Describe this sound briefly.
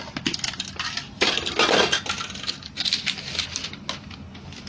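Glossy paper leaflet page rustling and crinkling as it is handled and pressed onto a wet spray painting, with scattered sharp clicks.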